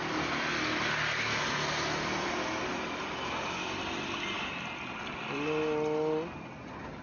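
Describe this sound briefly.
A road vehicle passes.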